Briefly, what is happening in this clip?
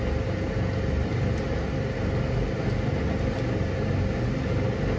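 A steady fan-like hum.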